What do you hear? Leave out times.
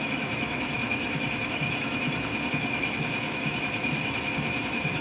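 Metal lathe turning a part under coolant spray: a steady machining noise with a high tone held over a spraying hiss.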